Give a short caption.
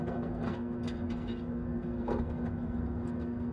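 A steady machine hum with two pitched tones runs under scattered clicks and small knocks from hand work on air conditioner wiring and a cable strap.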